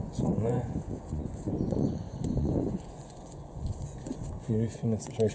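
Mostly indistinct talking, with light clicks and taps of small metal parts, washers and nuts, being handled at an engine's exhaust manifold studs.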